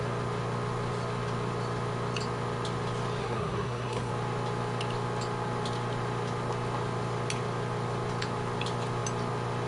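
Steady low electrical hum, with a few faint, scattered light clicks as the stripped Autolite 1100 carburetor body is handled and turned over.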